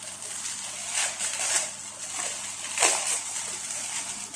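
Thin plastic film crinkling and rustling as it is peeled off burger patties, with sharper crackles about a second in, near two seconds and, loudest, about three seconds in.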